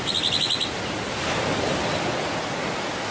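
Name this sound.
ocean surf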